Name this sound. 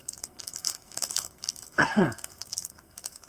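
foil packet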